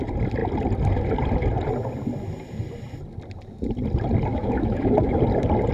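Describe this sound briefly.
Scuba diver breathing through a regulator underwater: a brief hissing inhale.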